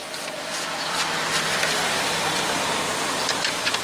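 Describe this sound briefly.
A hand ratchet clicking in fast runs as the starter's mounting bolts are run down.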